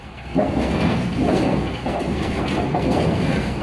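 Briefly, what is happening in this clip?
Earthquake simulator playing out a projected magnitude 8.4 Nankai megaquake.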